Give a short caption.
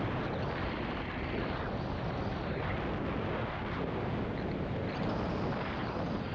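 Wind buffeting a moving rider's camera microphone: a loud, steady rushing rumble that rises and falls a little.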